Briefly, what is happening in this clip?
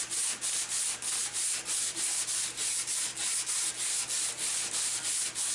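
Hand sanding of a 1974½ MGB's dog leg body panel with a sandpaper-wrapped block.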